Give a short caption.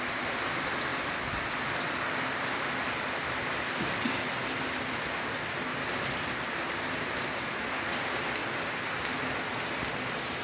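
Heavy rain falling steadily on ground and puddles: a dense, even hiss with a few sharper drop hits.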